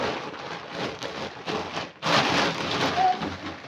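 Plastic packaging rustling and crinkling as it is handled and pulled open, loudest a little past halfway through.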